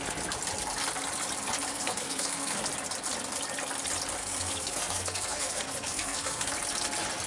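Water from a camper van's freshwater tank pouring out of the opened drain valve and splashing steadily into a tub set underneath, as the tank is emptied for winter.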